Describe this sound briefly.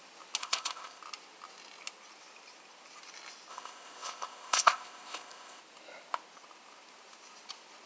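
Light clicks and scrapes of plastic model floodlight tower parts being handled and fitted together.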